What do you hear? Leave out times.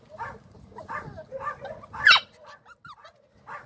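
Puppy giving short, high yips and barks on and off.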